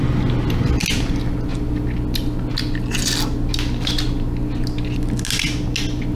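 Boiled snow crab leg shells cracking and snapping as they are broken apart by hand, a string of irregular sharp cracks with the loudest about five seconds in.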